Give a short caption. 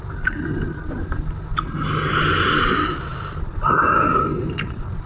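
Close-up chewing and wet mouth sounds of a man eating fried chicken and rice with his fingers.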